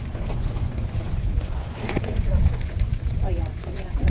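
Low rumble of wind on the camera microphone and tyre noise as a gravel bike rolls along a dirt trail, with a few light clicks and faint, distant voices of hikers.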